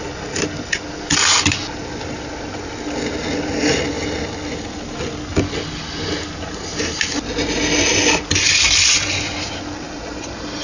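Snap-off craft knife blade cutting thin printed card along a metal ruler on a cutting mat: a few sharp clicks and two longer scratchy cuts, one about one and a half seconds in and one near the end.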